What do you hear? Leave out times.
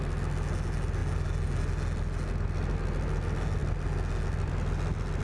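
Boat engine running steadily with a low drone, under a constant rush of wind and water as the hull runs through the chop.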